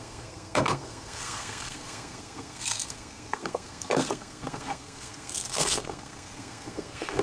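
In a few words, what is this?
camping stove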